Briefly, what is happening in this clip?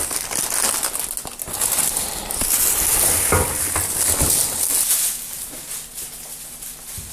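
Packaging being handled while unboxing: a cardboard box, plastic parts bags and paper wrapping rustling and crinkling.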